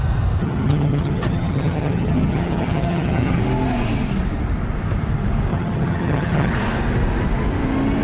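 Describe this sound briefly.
Turbocharged 1JZ-GTE straight-six in a Toyota Chaser heard from inside the cabin, revving up and dropping back again and again as the car accelerates and shifts through the gears.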